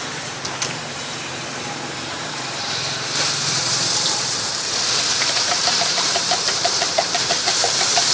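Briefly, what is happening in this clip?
Food deep-frying in a large pot of hot oil.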